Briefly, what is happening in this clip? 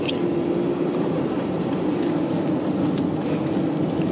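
Proton Persona's CamPro S4PH four-cylinder engine, with a 4-2-1 exhaust manifold and the catalytic converter removed, heard from inside the cabin. A few light clicks and knocks over a quieter stretch.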